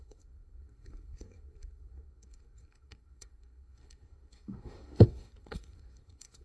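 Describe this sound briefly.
Plastic and metal parts of a small airsoft chainsaw mechanism being handled and fitted together: scattered clicks and knocks.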